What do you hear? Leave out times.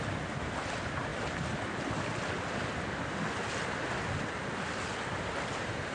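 Pacific Ocean surf breaking offshore and washing in over the shallows in a steady rush, with wind buffeting the microphone.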